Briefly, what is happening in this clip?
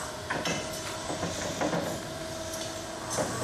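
Cat NR4000 electric reach truck driving and turning.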